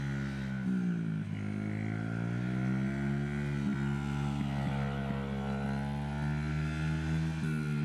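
Honda CRF50 dirt bike's small single-cylinder four-stroke engine running under a child rider. The revs drop about half a second in, climb back, then rise and fall gently a couple more times as the throttle is eased and opened.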